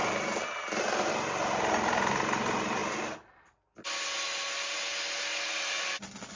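Milwaukee cordless Sawzall reciprocating saw running and cutting into the zero-turn mower, in two runs with a short break about halfway. Near the end it gives way to a quieter crackle with a low hum: MIG welding.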